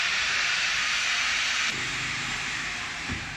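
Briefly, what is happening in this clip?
Electric rotary polisher with a foam pad running against a car's painted front panel.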